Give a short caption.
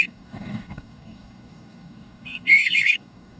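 Duck quacks: a run of short single quacks.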